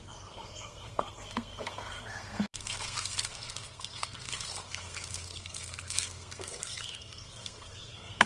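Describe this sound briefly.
Water splashing and pouring as it is scooped by hand from a concrete water tank and poured from a plastic scoop, with a few sharp knocks of containers. Birds chirp in the background.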